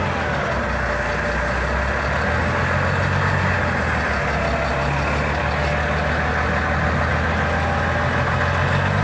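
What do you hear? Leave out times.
Caterpillar 966C wheel loader's diesel engine running under way, heard from inside the cab, loud and steady.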